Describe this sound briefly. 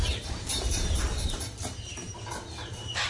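Small pet parrots chirping in many short, scattered calls.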